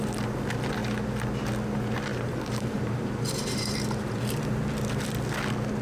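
A steady low machine hum, with scattered light crackles and clicks as chocolate cereal rings and Oreo cookies are pressed by hand into whipped cream on a waffle cone, and a brief rustle just before the middle.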